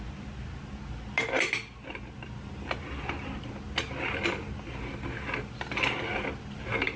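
Aluminium moka pot being put together by hand: a quick cluster of sharp metal clinks about one and a half seconds in, the loudest sound, then a few single clicks and soft scraping and rubbing as the upper chamber is screwed onto the base, held in a towel.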